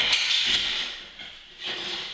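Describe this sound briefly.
Irregular scraping and grinding strokes as glass blocks are worked loose from their mortar, with a couple of dull thumps.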